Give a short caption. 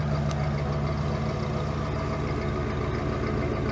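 1959 Plymouth Sport Fury's V8 idling steadily on its freshly rebuilt original Carter AFB four-barrel carburettor, heard from behind the car near the exhaust.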